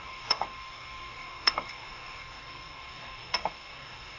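Rotary push-knob on a Creality Ender 3 V2 3D printer's control display, pressed three times to select menu items; each press is a quick double click, the presses a second or two apart.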